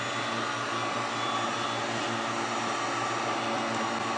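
Electric heat gun running steadily, its fan blowing hot air over a vinyl door wrap to soften it and work out wrinkles and air bubbles.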